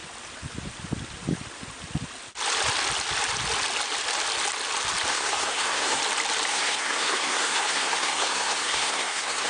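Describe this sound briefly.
Rainwater runoff rushing down a normally dry rocky ravine bed and splashing over bare rock.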